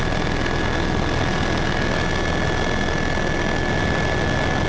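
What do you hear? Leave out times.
Helicopter cabin noise in steady flight: engine and rotor running loud and unchanging, with a steady high whine over the rumble.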